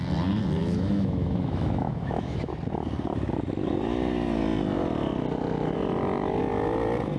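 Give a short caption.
Motocross dirt bike engine revving hard, rising and falling in pitch as the rider opens and rolls off the throttle and shifts gears around the track.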